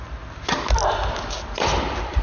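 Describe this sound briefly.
A tennis ball is struck by rackets and bounces on an indoor court.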